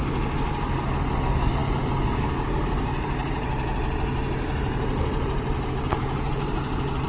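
A Tata truck's diesel engine running steadily at idle, with a low, even hum.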